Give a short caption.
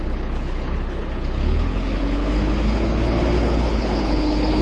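Backhoe loader's diesel engine running and being revved up and down as the machine works and drives, its pitch rising and falling again and again over a deep rumble.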